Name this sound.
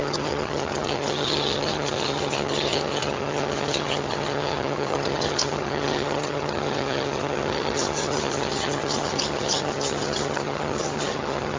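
paint scraper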